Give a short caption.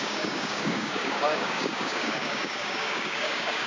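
Indistinct voices of people talking, over the steady noise of road traffic.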